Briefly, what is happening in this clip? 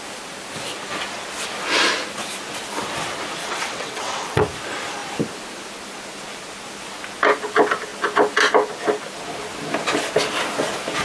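Hard plastic parts of a Vorwerk VR100 robot vacuum clicking and knocking as they are handled and pulled apart, in scattered clusters of sharp clicks.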